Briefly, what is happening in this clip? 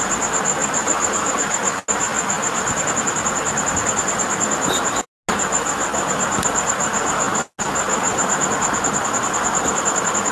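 A cricket trilling: one steady, high-pitched chirr that goes on without a break, over a steady low hiss.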